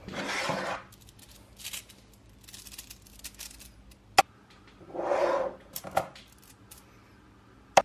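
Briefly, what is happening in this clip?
Small magnetic balls clicking as they snap together, with stretches of rattling and rubbing as clusters of them are pressed and rolled into blocks on a hard tabletop.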